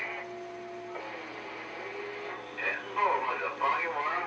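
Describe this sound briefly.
Distant CB operators' voices coming in over a Galaxy Saturn base radio's speaker, garbled and hard to make out.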